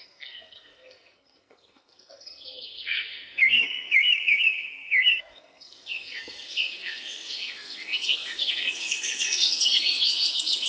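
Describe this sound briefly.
Birds chirping and singing in short phrases with brief pauses between them.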